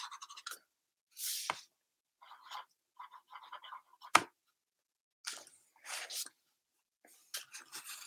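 Graphite pencil scratching on sketchbook paper in short strokes, with a sharp tap about one and a half seconds in and a louder one about four seconds in.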